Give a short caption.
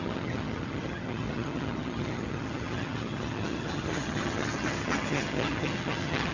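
Double-stack container freight train rolling past, its wagons' wheels clattering and rumbling on the rails.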